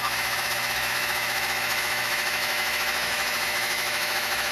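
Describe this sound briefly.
American Flyer 771 Cattle Farm accessory's solenoid-driven vibrator buzzing steadily, shaking the platform so the toy cows shuffle along the ramp toward the cattle car.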